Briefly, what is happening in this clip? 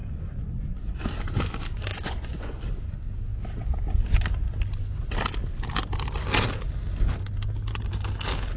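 Plastic snack wrapper being crinkled and torn open by hand.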